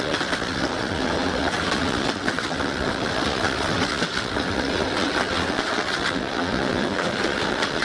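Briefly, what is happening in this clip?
Wheels of a CFR passenger carriage running on the rails at speed: a steady rolling noise shot through with fast, dense clicking from the wheels over the track.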